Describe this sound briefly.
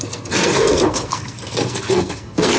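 Irregular knocks, thumps and scrapes of old, rotted wooden bulkhead stair treads being stepped on and pushed at by hand.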